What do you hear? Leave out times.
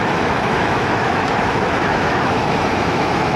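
Swollen, muddy river in flood rushing steadily, a continuous even noise of fast-moving water.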